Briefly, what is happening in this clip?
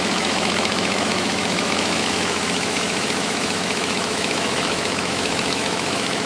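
Vintage Massey-Harris 21 self-propelled combine harvester with its Chrysler engine running steadily under load while cutting wheat, together with a tractor engine running alongside as grain is unloaded on the move.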